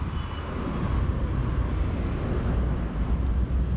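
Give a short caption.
Street traffic along a city avenue.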